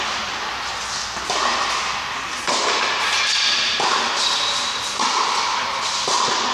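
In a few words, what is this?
tennis ball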